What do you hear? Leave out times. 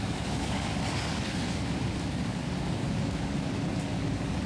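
Steady rain falling, a continuous even hiss.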